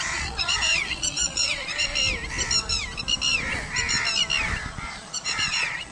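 A flock of birds calling over and over, harsh calls about two a second that rise and fall in pitch. Under them is a steady low rumble of wind on the microphone.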